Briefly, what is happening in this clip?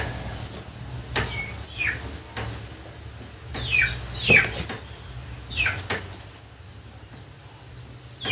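Small metal clicks and taps of a valve and its spring parts being fitted into a motorcycle cylinder head.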